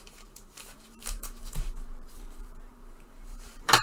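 Trading cards and a clear plastic sleeve being handled: a few soft rustles about a second in, then one sharp tap near the end.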